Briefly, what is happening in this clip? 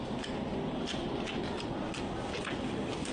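Giant panda cub suckling at a milk bottle.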